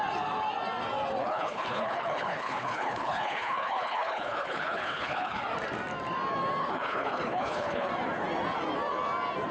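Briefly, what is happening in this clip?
Football crowd in the stands: a babble of many spectators' voices talking and calling out, with brief breaks where the game footage cuts.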